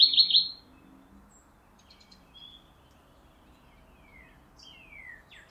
Sound effects > Animals
Morning Birds in my bacjyard in Virginia.
These are the sounds of my backyard. The sounds of the birds of Virginia in April.
bird, Birds, sounds, Virginia